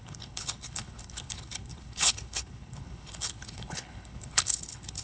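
Handling noise as a battery strap is threaded through the slots of a quadcopter frame plate: scattered light scrapes and clicks of the strap and plates, with one sharper click a little over two seconds in.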